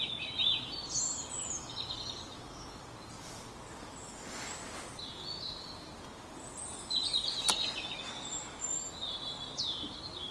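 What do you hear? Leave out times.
Small songbirds singing and chirping in quick phrases of high twittering notes, coming and going throughout, over a steady background hiss.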